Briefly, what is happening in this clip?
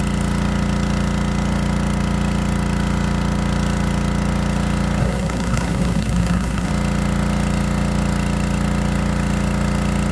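Pressure washer's small engine running steadily at a constant pitch, with the hiss of its water jet spraying onto the car's body.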